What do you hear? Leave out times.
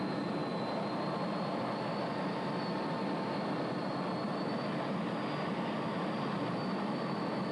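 Steady jet cockpit noise, the engine and rushing air heard from inside the canopy, with a faint high whine that wavers slightly in pitch.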